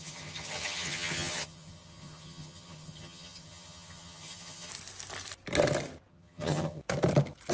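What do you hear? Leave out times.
Breaded chicken nugget sticks going into hot oil in a frying pan.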